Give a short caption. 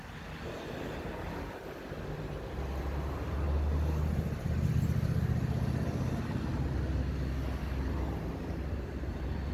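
A train moving through a railway yard.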